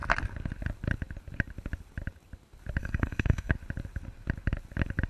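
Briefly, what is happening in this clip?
Wind rushing and jostling on an action camera strapped to a running dog's back: a steady stream of rapid knocks, scrapes and rustles as the dog bounds, with sand spraying up from its paws.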